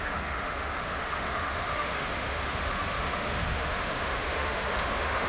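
Electroputere LDE 2100 (class 60) diesel-electric locomotive hauling a freight train as it approaches. The engine and the wheels on the rails make a steady rumble that grows slowly louder.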